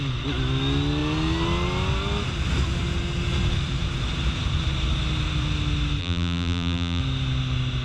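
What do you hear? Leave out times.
Kawasaki Ninja ZX-10R inline-four through an Akrapovic exhaust, under heavy wind noise.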